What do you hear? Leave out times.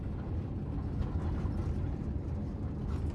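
Steady low rumble of engine and road noise inside the cabin of an intercity bus driving along a country road.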